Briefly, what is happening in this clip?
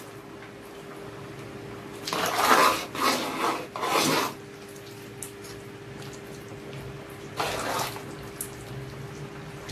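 A metal spoon clinking against a large aluminium stockpot and stirring a simmering stew.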